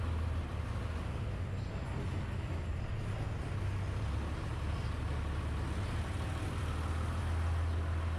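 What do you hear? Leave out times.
A cross-river boat's engine running steadily with a low drone.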